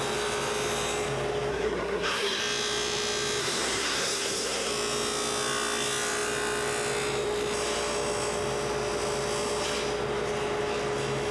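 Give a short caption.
Table saw running with a dado stack, cutting a stopped dado groove in a plywood panel.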